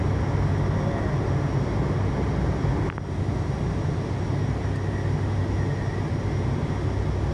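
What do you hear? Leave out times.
Steady cockpit noise of an ATR 72-600 on final approach: the low hum of its twin Pratt & Whitney PW127-series turboprop engines and propellers under a constant rush of airflow.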